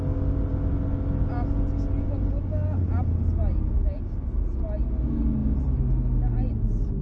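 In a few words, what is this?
car engine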